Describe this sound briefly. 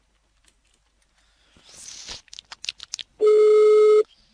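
Telephone ringback tone heard from the calling end, as a call rings out unanswered.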